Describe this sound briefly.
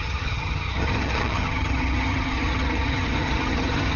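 Off-road motorcycle engine running hard while riding, its pitch rising and falling with the throttle, under heavy wind rumble on the microphone.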